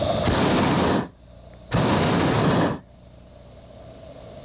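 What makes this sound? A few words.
balloon burner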